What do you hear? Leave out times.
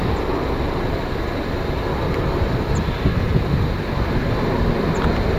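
Boeing 787-9 airliner's jet engines giving a steady, low rumble as it passes overhead, mixed with wind buffeting the microphone.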